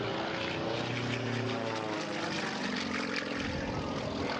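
Single-engine propeller aerobatic plane flying overhead, its engine note shifting up and down in pitch as it manoeuvres.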